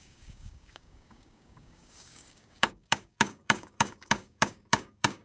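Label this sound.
hammer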